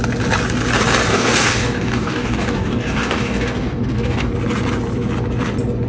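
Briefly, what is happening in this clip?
Plastic bag of shredded parmesan crinkling and rustling as the cheese is shaken out.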